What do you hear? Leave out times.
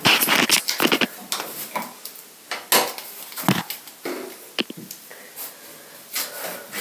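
Irregular knocks, taps and rustles of a handheld camera device being moved and handled.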